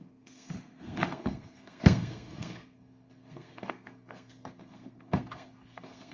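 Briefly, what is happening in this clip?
Hard plastic tool case being handled on a workbench: several knocks and scrapes as it is set down flat.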